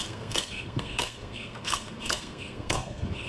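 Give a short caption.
Airsoft shotgun being fired again and again.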